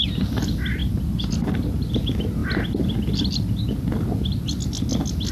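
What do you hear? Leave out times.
Birds chirping.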